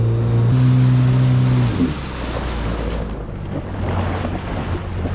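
2023 Yamaha FXHO WaveRunner engine running at low speed, rising slightly in pitch about half a second in, then throttling back a little over one and a half seconds in. Wind and water noise take over once the engine drops.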